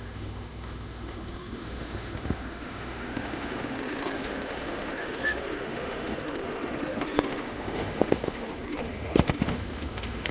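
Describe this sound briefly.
Large-scale garden-railway model train running past on brass track, its wheels rattling and clicking over the rail joints.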